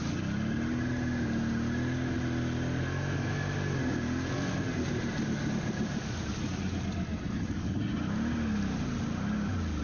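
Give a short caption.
Can-Am XMR ATV engine revving hard while ploughing through a deep mud hole. Its pitch swings up and down again and again as the throttle is worked.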